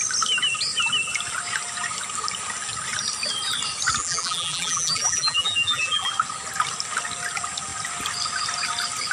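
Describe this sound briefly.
Trickling, flowing water with a brown-chested jungle flycatcher singing over it.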